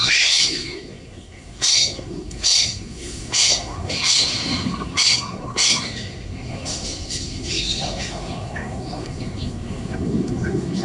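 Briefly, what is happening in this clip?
Birds calling.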